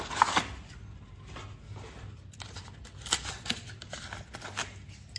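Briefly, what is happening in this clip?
Small cardboard toy box opened by hand and the toy's plastic tray slid out and handled.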